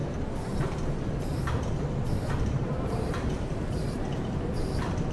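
Industrial machinery running: a steady rumble with a regular hissing stroke repeating a little more than once a second.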